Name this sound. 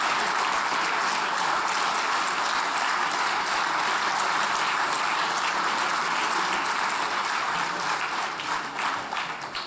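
applause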